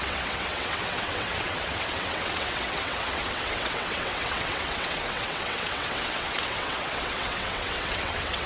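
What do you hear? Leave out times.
A steady, even hiss with faint ticks scattered through it.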